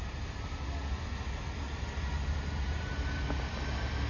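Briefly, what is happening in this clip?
GB Railfreight Class 66 diesel locomotive, EMD two-stroke V12, hauling a container freight train as it approaches and draws level.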